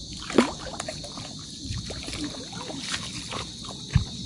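Footsteps squelching and splashing through wet tidal mud, with scattered clicks and a soft thump. A steady, high-pitched insect chirring goes on behind them.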